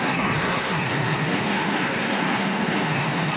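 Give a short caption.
Steady, loud machinery noise of a railway bogie workshop: an even mechanical hum and hiss with no distinct strokes.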